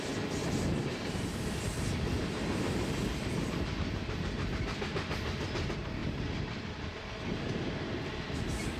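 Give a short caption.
BNSF freight train passing: the diesel locomotives' engines run with a steady low drone.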